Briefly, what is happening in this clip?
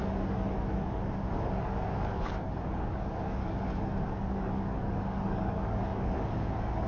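Hummer H1 driving along with its engine running as a steady low drone under road and wind noise, heard from the open-top cab.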